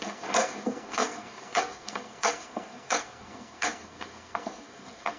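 Hand screwdriver turning a T25 Torx screw out of a Stihl backpack blower's plastic frame: a sharp click with each turn of the wrist, about every two-thirds of a second, getting fainter toward the end.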